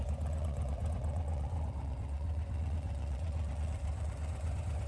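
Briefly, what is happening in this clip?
Harley-Davidson Dyna FXDB's 103 cubic inch V-twin idling steadily through a Bassani exhaust.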